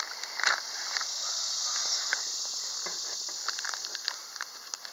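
A plastic food package crinkling and rustling as it is handled, in short irregular crackles, with a steadier high hiss for a couple of seconds in the middle.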